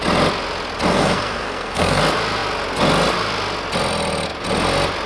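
The Kohler 18-horsepower opposed-twin engine of an Argo 8x8 amphibious vehicle running at idle.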